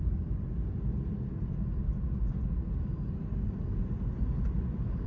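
Steady engine and road noise heard from inside a moving vehicle's cab, with a few faint ticks near the end.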